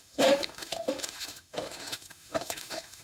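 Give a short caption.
Hands washing vegetables in a large aluminium basin of water.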